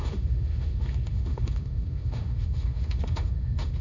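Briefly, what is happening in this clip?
Skateboard on a hard store floor: a low rolling rumble with scattered light clicks.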